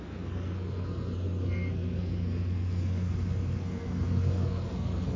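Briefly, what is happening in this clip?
MBTA commuter rail passenger train rolling slowly past.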